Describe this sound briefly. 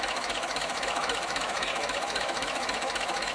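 Old Hanomag tractor engine idling steadily with a fast, even knocking beat.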